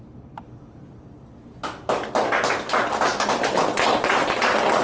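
A small audience starts applauding about one and a half seconds in, a dense run of hand claps that keeps going.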